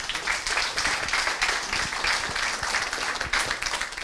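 Audience applauding, a dense patter of many hands clapping that starts abruptly and holds steady.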